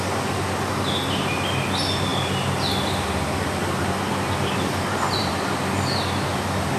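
Steady background hiss and low hum with small birds chirping now and then: short, high, falling notes scattered through.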